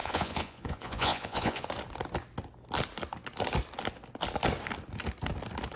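Clear plastic packaging bag crinkling irregularly as it is handled and opened and a cardboard backing card is pulled out, with a few louder crackles.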